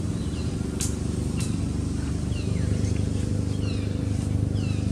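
Outdoor forest ambience: a steady low hum underneath, with short high chirps that fall in pitch, repeating about once a second, and two sharp clicks about a second in.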